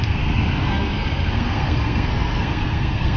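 Steady low rumble of a moving vehicle heard from inside it, loud and unbroken.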